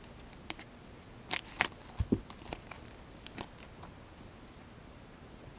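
Hockey trading cards being flipped through and shuffled by gloved hands: scattered sharp clicks and snaps of card stock, the loudest two about one and a half seconds in. They die away after about four seconds, leaving faint room hiss.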